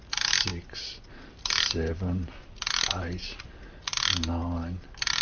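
Ratchet click of an 8-day carriage clock's mainspring being wound with its brass key: a short burst of clicks with each turn, six turns about a second apart.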